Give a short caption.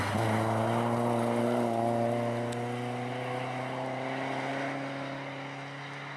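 Rally car engines running at high revs as cars pass on a snowy stage, in three separate passes cut together abruptly. The first is a Volvo 240 saloon rally car.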